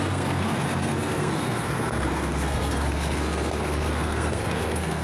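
Footsteps of a person walking on pavement, over a steady low hum that grows stronger about two seconds in, with a few faint clicks.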